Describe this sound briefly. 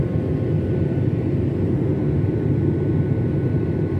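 Jet airliner's turbofan engines running steadily in the climb after takeoff, heard inside the cabin by the window: a deep, even rumble of engine and airflow with a few faint steady whining tones above it.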